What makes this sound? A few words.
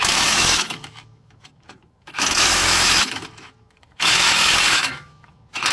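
impact wrench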